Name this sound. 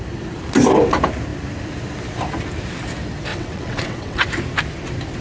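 liftgate motor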